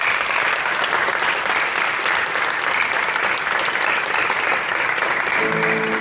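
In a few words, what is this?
audience applause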